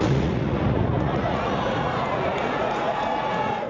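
A single sharp, loud bang of a signal firework just after the start, then a steady crowd din with voices over it.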